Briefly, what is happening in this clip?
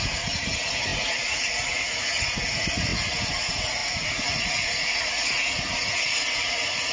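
Steam locomotive 34081, a Bulleid Battle of Britain class Pacific, pulling away with a steady hiss of steam and mechanical clatter.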